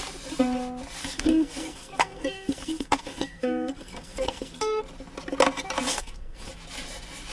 Shuffling with a ukulele
Shuffling/touching a ukulele
ukulele, fingers, nails, foley, shuffle, shuffling